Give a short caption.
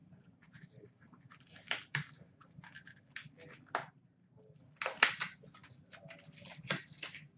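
Hockey card packaging being torn open and handled: scattered crackles, tears and clicks of wrapper and plastic.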